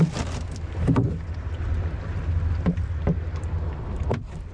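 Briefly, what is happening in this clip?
Knocks and rattles from a wire-mesh landing net of fish being handled on a plastic boat floor, a few separate clatters, over a steady low rumble.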